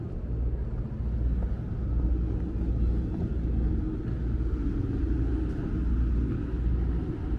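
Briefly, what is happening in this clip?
Steady low rumbling outdoor noise with irregular gusts, typical of wind buffeting the microphone by the sea.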